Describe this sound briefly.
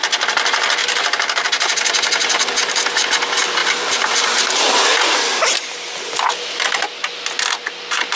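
Ratchet wrench clicking in quick runs, with metal clinks, as nuts are run onto the studs of an aluminium tailgate trim panel from inside the tailgate.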